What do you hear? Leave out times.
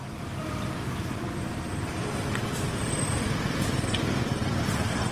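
Motor traffic running along the road, including a passing motorbike, as a steady engine rumble.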